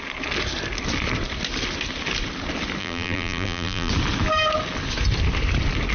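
Mountain bike tyres rolling over a loose stony trail, with clicks and rattles from the stones and the bike, and wind rumbling on the chest-mounted microphone, stronger in the second half. Partway through, a short squeal with a clear pitch is the loudest moment.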